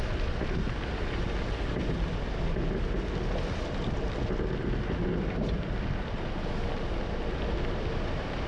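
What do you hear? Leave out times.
Steady rain and road noise heard inside a car: rain on the windscreen and body over a low rumble of the car and traffic, with a few faint ticks.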